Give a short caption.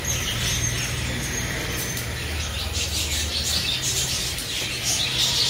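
Small birds chirping and calling: many short high chirps scattered through.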